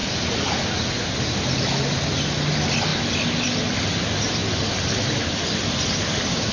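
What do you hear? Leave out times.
Steady outdoor background noise over still floodwater.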